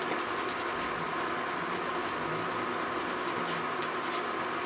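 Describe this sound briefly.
Spatula scraping and pressing crumbly marzipan mass around a non-stick frying pan in short, irregular scratchy strokes, over a steady hum. The almond-and-sweetener mass is being gently toasted and is starting to clump together.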